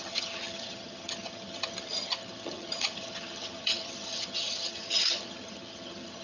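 Scattered light clicks and ticks from a steel ruler and a cutting blade being handled while a black carbon sheet is cut on a foam board, with one louder sharp click a little after four and a half seconds in. A steady low hum runs underneath.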